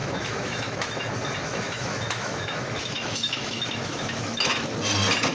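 Forge-shop machinery running with a steady loud din and scattered metallic clinks, then a louder clatter with a low thump about five seconds in, as a forging press or power hammer works hot metal.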